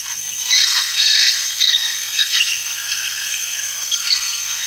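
Tropical forest ambience: birds give short chirps and calls, the loudest about a second in, over a steady high insect buzz.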